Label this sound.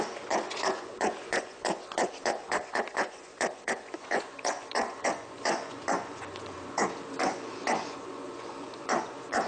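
pig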